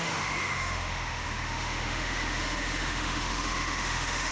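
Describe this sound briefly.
Iveco side-loader garbage truck's engine running close by as the truck pulls up.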